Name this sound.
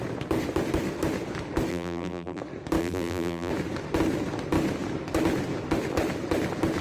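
fireworks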